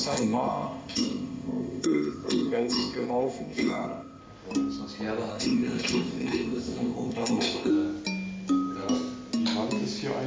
bonifazius, bürknerstr. - kalimba
bonifazius, trödel u. antikes, cafe. klanginventur im laden vorgefundener gegenstände und instrumente. wird fortgesetzt / rummage store, sound inventory, to be continued
17.11.2008 15:00 kalimba mit kürbis, anschliessend gekauft. andrzej (inhaber) spricht mit gästen / kalimba with pumpkin, owner talks to his guests
Berlin, Deutschland, 17 November 2008, 15:00